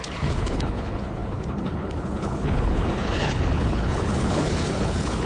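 A loud, sustained low rumble with a noisy hiss over it. It builds about half a second in, holds steady, and eases off near the end.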